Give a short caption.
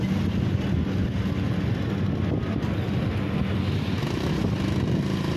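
Engine running steadily: an even, low drone with no change in level.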